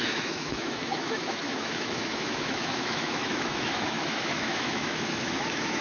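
Small rocky stream tumbling down a little cascade, a steady rush of running water.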